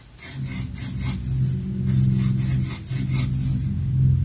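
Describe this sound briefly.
Graphite pencil shading on paper.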